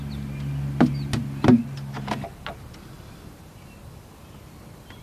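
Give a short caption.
Motor oil glugging from a plastic jug into a funnel in the engine's oil filler neck.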